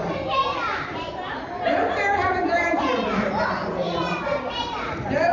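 A group of children's voices chattering and calling out over one another.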